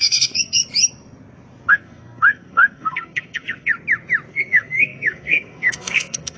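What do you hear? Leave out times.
Caged green leafbird (cucak ijo) singing in repeated bursts of rapid, high chirping trills and short whistled notes, with brief pauses between phrases.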